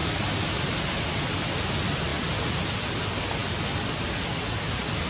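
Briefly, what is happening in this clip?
Steady background hiss with a constant thin, high-pitched whine over it, unchanging throughout.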